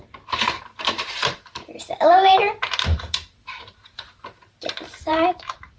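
Small plastic toy figures and accessories clicking and tapping against a plastic dollhouse as they are handled, in a quick run of short sharp clicks. A child's voice is heard briefly twice, without clear words.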